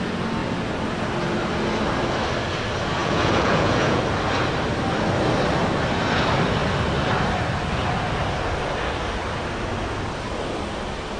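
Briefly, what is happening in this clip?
All Nippon Airways Boeing 787-9 Dreamliner's Rolls-Royce Trent 1000 jet engines at takeoff power.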